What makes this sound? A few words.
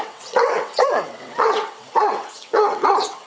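dog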